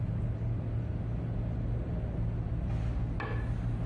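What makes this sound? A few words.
background rumble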